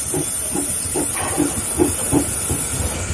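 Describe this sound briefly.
Mason Bogie 0-6-4T steam tank locomotive running, heard from inside its cab: an even rhythm of exhaust beats, with a high steam hiss that cuts in and out several times.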